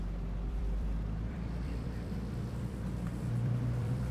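Engine of a sightseeing boat running steadily at low speed, a low hum.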